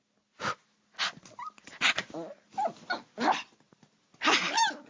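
Chihuahua puppy yapping and growling in excited play: a string of short, irregular yaps, with a longer, louder one about four and a half seconds in.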